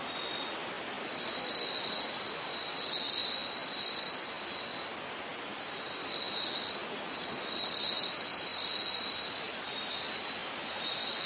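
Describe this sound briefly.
Chorus of insects: a steady high-pitched trill.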